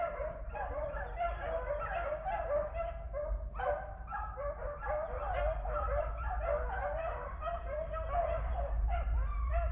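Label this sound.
hound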